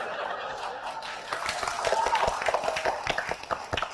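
Studio audience laughing and applauding, the clapping growing denser about one and a half seconds in.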